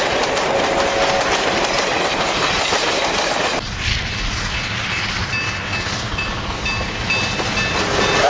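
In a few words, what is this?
steam train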